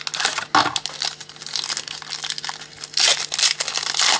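Foil trading card pack being torn open and crinkled by hand, with a little handling of the cardboard card box. It is quiet rustling and crinkling in several short bursts, the strongest a little past three seconds in and again near the end.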